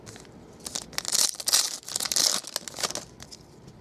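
Foil trading-card pack torn open by hand, its wrapper crinkling: a run of rustling, tearing noise starting about a second in and lasting about two seconds.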